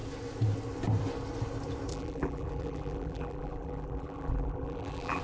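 Chopped tomato, onion and chilli sizzling in oil in a stainless frying pan, with a few scattered taps and scrapes of a plastic spatula against the pan over a faint steady hum.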